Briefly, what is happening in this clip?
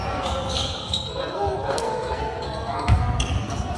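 Basketball bouncing on a hardwood gym floor during a game, with repeated sharp thuds and short high sneaker squeaks, echoing in a large hall. Players' voices call out at times.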